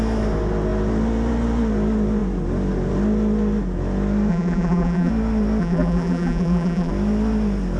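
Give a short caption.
A Polaris RZR side-by-side's engine revving up and down as the machine is driven through snow.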